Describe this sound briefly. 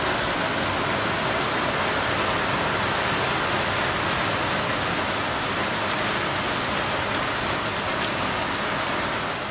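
Heavy rain pouring down steadily onto paved ground and standing water, an even hiss.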